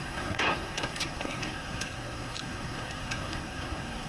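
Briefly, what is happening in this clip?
Light metal clicks and clinks of a rocker arm assembly being handled and seated on a Perkins 4.236 diesel cylinder head.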